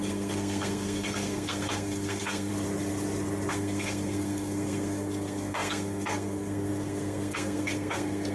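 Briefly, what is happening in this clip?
Hotpoint HF8B593 washing machine in the cool-down stage of its 90°C cotton wash, running with a steady low hum and the sound of moving water. Irregular clicks and drips come through now and then.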